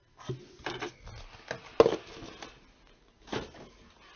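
Small card boxes being handled and set down on a table: a few scattered knocks and rustles, the sharpest knock about two seconds in.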